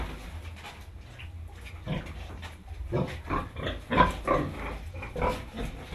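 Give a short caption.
Pigs grunting.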